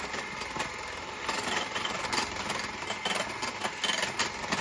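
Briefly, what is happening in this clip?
Electric hand mixer running steadily, beating egg whites with the yolk just added into a batter for chiles rellenos, its beaters clicking against the bowl now and then.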